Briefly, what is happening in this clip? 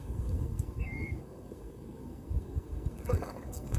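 Small waves lapping and splashing irregularly against the rocks at the water's edge, over a gusty low rumble of wind on the microphone.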